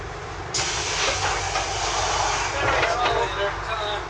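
Scania Enviro 400 double-decker bus running, heard from inside the lower deck as a steady low rumble. About a second in, a sudden loud hiss starts and lasts until near the end, with voices under it.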